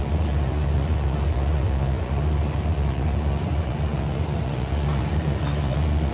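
Battered shrimp tempura frying in a deep-fat fryer, the oil sizzling and bubbling with faint crackles as a fresh piece goes in. A steady low rumble runs beneath it.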